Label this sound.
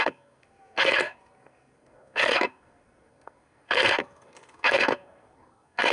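airsoft gun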